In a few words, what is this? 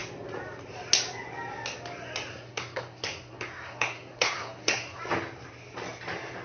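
elliptical trainer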